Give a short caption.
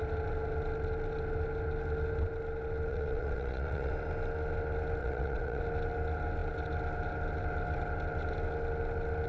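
BMW K1600 GTL inline-six engine running at a steady cruise, with wind rushing over the bike-mounted camera.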